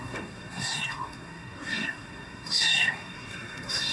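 Young kittens meowing at feeding time, crying instead of eating from their dishes: about five high-pitched meows, the loudest near three seconds in.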